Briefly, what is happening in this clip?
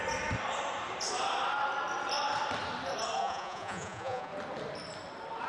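Basketball game in a large echoing sports hall: a basketball bouncing on the wooden court amid players' shouts and onlookers' voices.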